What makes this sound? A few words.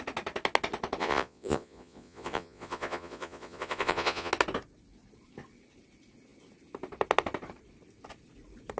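carving punch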